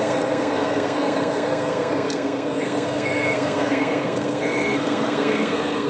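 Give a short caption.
Sound modules of scale RC construction machines: a steady engine drone.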